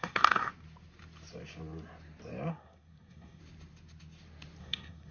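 Brief low voice sounds in the first half, then small clicks and rustles of hands handling a paper strip and a marker on cardboard, with one sharp click near the end.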